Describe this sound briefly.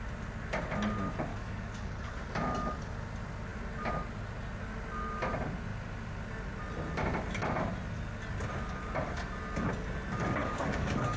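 Tracked Liebherr 32TTR tower crane creeping down a low-loader's ramp: a diesel engine runs steadily while a travel alarm gives short high beeps at intervals.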